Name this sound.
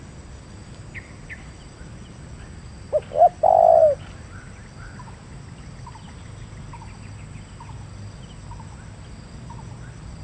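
dove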